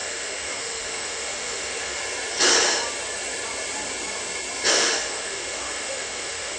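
Union Pacific 3985, a 4-6-6-4 Challenger steam locomotive, standing and hissing steam steadily, with three louder puffs of steam about two and a half seconds apart.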